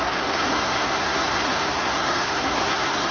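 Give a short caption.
Timber King 1620 portable bandsaw mill running steadily under power, its engine driving the band blade through a log.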